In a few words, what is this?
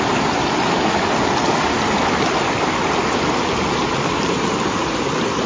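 stream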